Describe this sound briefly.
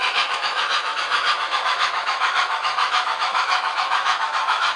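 An O-gauge MTH 0-6-0 switcher model steam locomotive running with its train along the layout track: a steady, rough rasping noise with a quick flutter.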